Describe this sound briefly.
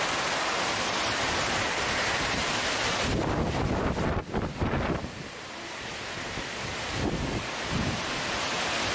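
Super typhoon wind, around 225 km/h, with driving rain: a loud, unbroken rush of noise, with gusts buffeting the microphone.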